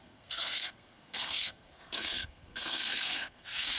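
Hand trowel scraping and smoothing wet plaster, in five short strokes with brief pauses between them.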